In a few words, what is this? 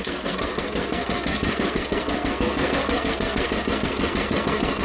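tractor engine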